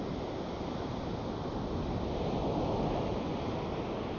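Sea surf rushing in, one swell of water noise that builds to a peak about halfway through and then eases off.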